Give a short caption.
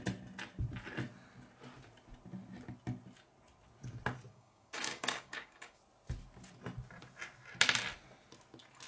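Plastic K'nex rods and connectors clicking and snapping together as they are handled and fitted, with irregular clicks and rattles throughout and a few sharper snaps.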